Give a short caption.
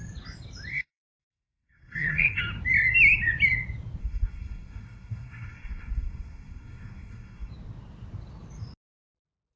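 Garden birds singing and chirping in the dawn chorus: many short high chirps.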